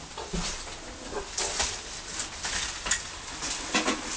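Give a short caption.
Irregular clicks, light knocks and rustling of things being handled close by, with no steady motor sound.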